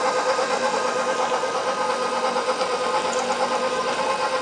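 KitchenAid bowl-lift stand mixer running steadily, its motor giving a constant hum as it mixes the tart filling.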